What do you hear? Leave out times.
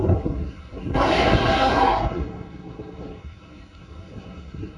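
Air horn of a BNSF freight locomotive sounding a crossing warning: a first blast.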